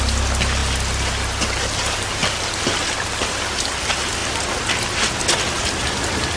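Steady rain falling, with a few louder drops striking now and then.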